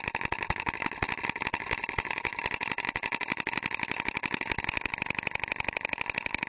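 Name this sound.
hydraulic breaker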